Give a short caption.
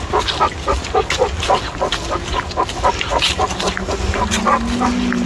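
Weimaraner panting in a quick, even rhythm, with footsteps rustling through dry fallen leaves.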